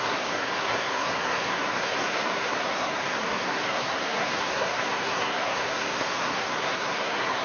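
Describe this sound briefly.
Muddy flash-flood water rushing over rocks and small rapids in a forest stream, a steady, unbroken rush.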